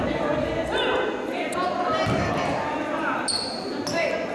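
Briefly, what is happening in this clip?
Basketball bouncing several times on a hardwood gym floor, mixed with voices, all echoing in a large gymnasium.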